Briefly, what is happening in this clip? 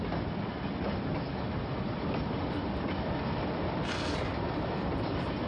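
Train running along the track, heard as a steady rattle of a railway carriage with wheels clicking over rail joints at uneven intervals.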